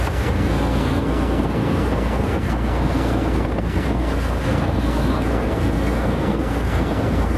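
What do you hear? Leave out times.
Phi Phi Cruiser passenger ferry under way: a steady, deep engine hum with water rushing past the hull. Wind buffets the microphone throughout.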